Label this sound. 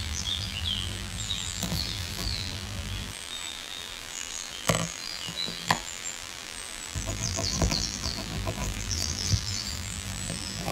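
birds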